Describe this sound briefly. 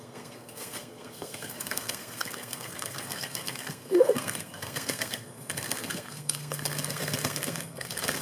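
Wire balloon whisk beating pancake batter in a stainless steel bowl: a fast, steady run of clinks and scrapes against the metal.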